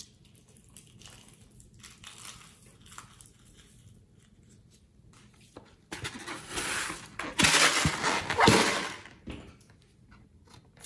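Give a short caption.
Filled rubber balloons being handled and snipped open with scissors.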